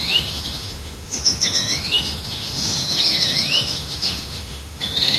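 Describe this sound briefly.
Finches singing faintly.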